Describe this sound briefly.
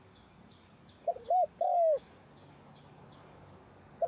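Spotted dove cooing.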